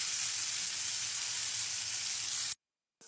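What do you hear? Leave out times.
Spinach-stuffed chicken breasts sizzling in olive oil in a grill pan.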